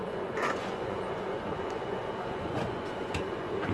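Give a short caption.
Steady background rumble of a workshop.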